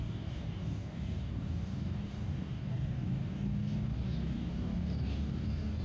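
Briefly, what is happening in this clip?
Small birds chirping in short, scattered calls over a steady low rumble.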